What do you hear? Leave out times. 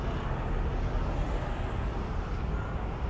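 Steady street traffic noise from vehicles passing on a busy seaside road.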